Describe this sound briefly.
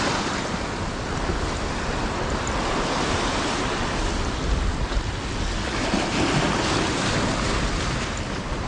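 Sea surf breaking and washing over shore rocks in a steady rush.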